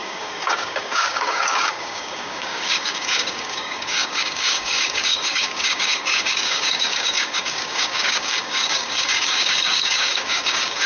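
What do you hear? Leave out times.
Fast, continuous hand scrubbing against the small metal parts of an oil burner's nozzle assembly as it is cleaned during a service.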